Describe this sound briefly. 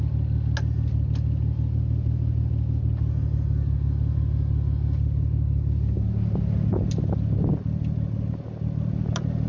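1992 Nissan 300ZX Twin-Turbo's VG30DETT V6 engine running, heard from inside the cabin as a steady low drone.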